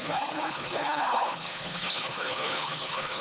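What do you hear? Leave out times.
Snaptain S5C quadcopter's small motors and propellers whining in flight.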